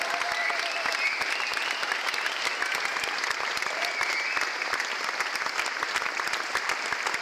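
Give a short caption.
Theatre audience applauding steadily at a curtain call, dense clapping from a full house.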